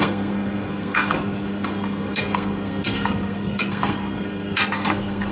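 Metal spatula stirring potato and radish pieces in a metal kadhai, clinking and scraping against the side of the pan several times. A steady low hum runs underneath.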